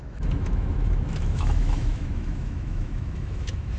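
Steady low rumble of a car on the move, heard from inside the cabin, with a few faint ticks and knocks.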